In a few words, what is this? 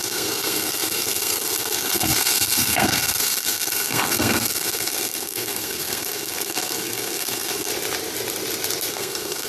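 frying food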